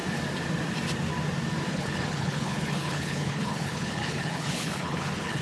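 Sightseeing boat's engine running steadily under way: a low, even drone with faint steady high tones above it.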